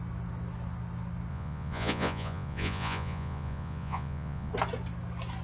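Handling noises of a kitten being held and moved: short clusters of clicks and rustles about one and a half, two and a half and four and a half seconds in, over a steady low hum.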